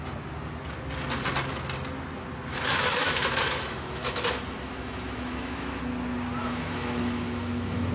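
Clanking and rattling of a hydraulic floor jack and its steel handle as they are set up under a car, loudest about two and a half to three seconds in, over a steady low mechanical hum. The sound cuts off suddenly near the end.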